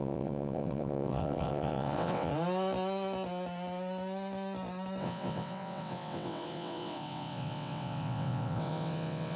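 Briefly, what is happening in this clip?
Husqvarna 592XP chainsaw, a large two-stroke saw, running at high revs while cutting through a big tree trunk, its pitch dropping in steps as it loads down in the cut.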